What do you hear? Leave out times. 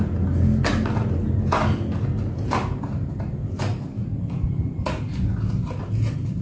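Hot Wheels blister pack being opened by hand: irregular crackles and sharp clicks of stiff plastic and card being bent and pulled apart, over a low steady hum.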